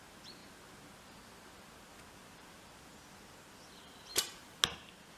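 An arrow shot from a recurve bow into an archery target boss: a sharp snap from the bow's release, then about half a second later a louder, sharper smack as the arrow strikes the target.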